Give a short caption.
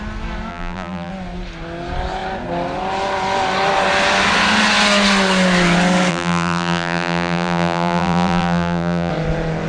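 A pack of 1400cc-class rallycross cars racing, several small engines revving hard together with their pitch rising and falling through the gears.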